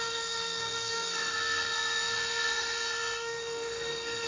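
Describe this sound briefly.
CNC router's high-speed spindle running steadily with a high whine as a small engraving bit cuts a drawing into a board. Underneath it a fainter lower tone glides up and down.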